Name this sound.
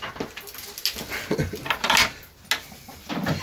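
dog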